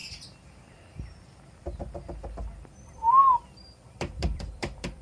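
A short whistled note that rises and then falls, with quick runs of sharp clicks before and after it.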